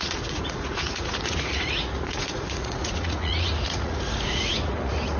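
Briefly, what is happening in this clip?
Paper instant-coffee stick sachets being handled, torn and emptied into an enamel mug.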